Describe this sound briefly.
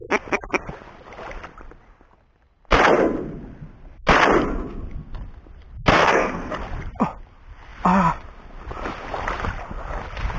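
A duck quacking in a fast run of about a dozen quacks that fade away.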